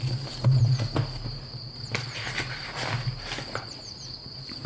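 Pages of a thin paperback picture book being turned and handled: a few soft paper rustles and taps, the clearest about two-thirds of a second in. Behind it runs a steady high chirring of insects, with a few short bird chirps.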